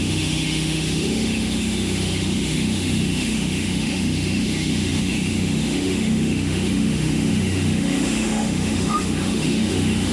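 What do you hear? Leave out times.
Engine of a bangka outrigger boat running steadily while under way, with a constant hiss over it.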